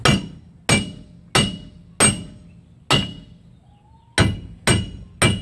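Hand hammer striking the steel rear wheel hub of a dually van, nine sharp ringing blows. Five come at a steady pace, then after a short pause four more come a little faster.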